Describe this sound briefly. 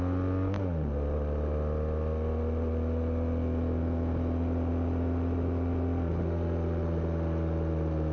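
Sport bike engine running under way, its pitch rising and falling slowly with engine speed.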